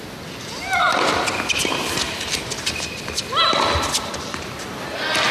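A tennis rally in an indoor arena: sharp knocks of the ball on racket strings and court, with two short cries, then crowd applause starting near the end as the point is won.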